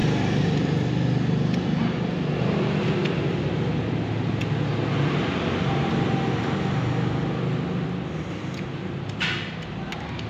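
Steady low rumble of road traffic, easing slightly near the end, with one short sharp click about three-quarters of the way through.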